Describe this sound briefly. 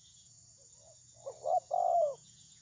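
Spotted dove cooing.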